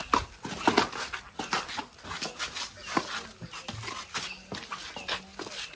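A dog whimpering and yipping in many short calls.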